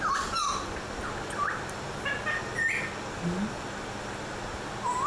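Pet parrot whistling and chirping: a string of short rising whistles, with a longer rising whistle near the end.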